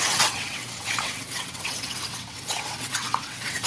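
Plastic-gloved hands kneading chicken thighs through a thick, wet marinade in a glass bowl: irregular squishing and rustling, with a few soft clinks against the glass, loudest at the start.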